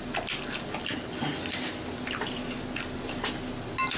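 Close-miked chewing of cheese-sauced nachos: soft, wet mouth clicks and smacks at irregular intervals, a few a second, with a slightly louder cluster about four seconds in.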